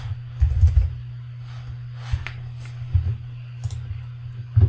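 Computer keyboard typing and mouse clicks: a scattering of short, irregular key taps and clicks.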